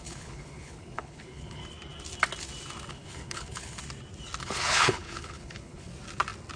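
Dry lumps of sand-cement mix crumbling in the hands, with grit trickling and pouring into a plastic bucket and scattered sharp ticks of breaking grains. About four and a half seconds in, a louder rush of crumbling sand builds and then stops, over a steady low background rumble.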